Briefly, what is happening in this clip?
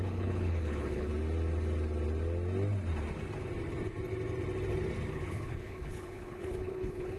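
Boat engine running steadily under way, its pitch shifting up and down a few times.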